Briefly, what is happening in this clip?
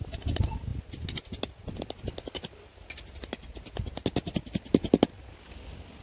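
Crinkling and rustling of a poled windbreak's fabric and clear plastic window panels as they are handled, in quick irregular clicks that come in clusters.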